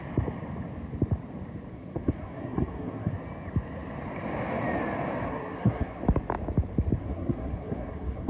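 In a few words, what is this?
waves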